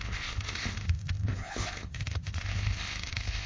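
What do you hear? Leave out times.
A small sailboat's inboard engine running steadily, with a low, even hum.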